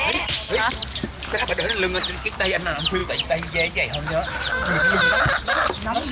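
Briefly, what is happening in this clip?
Free-roaming chickens clucking and calling.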